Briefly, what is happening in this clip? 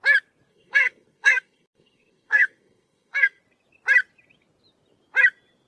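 Pied avocet calling.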